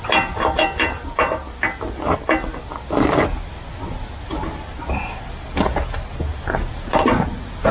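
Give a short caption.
Hydraulic quick couplers and hose fittings on a tractor front loader being worked by hand: a run of sharp metallic clicks, clanks and knocks at irregular intervals, with a few short scraping or rustling noises.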